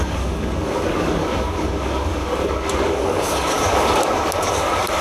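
Tram running along its track, heard from inside the driver's cab: a steady low rumble of wheels on rail under a steady high whine, with a few sharp clicks in the second half.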